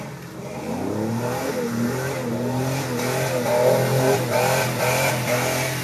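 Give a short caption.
Off-road vehicle's engine and drivetrain running steadily under load, a deep rumble heard from inside the cab.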